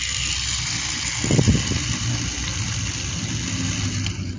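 Small battery-powered electric motor of a homemade miniature tractor running with a steady high whir, cutting off near the end. A brief louder low sound comes about one and a half seconds in.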